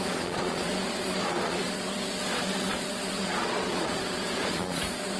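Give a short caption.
A pressure washer's motor running steadily, with the hiss of its water spray.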